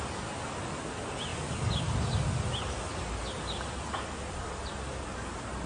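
Low rumble of distant thunder, swelling about two seconds in, under a steady outdoor hiss, with a bird's short high chirps repeating about every half second.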